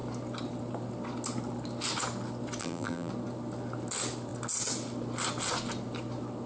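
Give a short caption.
Mouth sounds of eating a cooked turkey neck by hand: short wet smacks, bites and sucking of meat off the bone. They come as about ten scattered sharp clicks with chewing between them.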